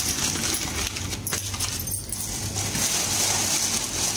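Newspaper wrapping and a plastic carry bag crinkling and rustling as they are handled and crumpled, with light jingling of glass bangles on the wrist.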